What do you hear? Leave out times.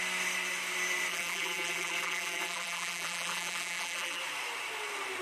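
Angle grinder running at full speed as it grinds down a small metal clutch bush to loosen a tight bearing fit.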